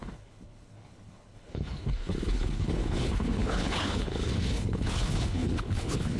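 Wind buffeting the microphone outdoors: a gusty low rumble with crackle, which jumps much louder about a second in.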